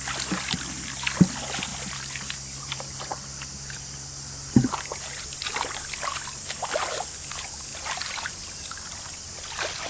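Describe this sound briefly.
Hands splashing and groping in shallow muddy water, with sharp slaps and knocks now and then.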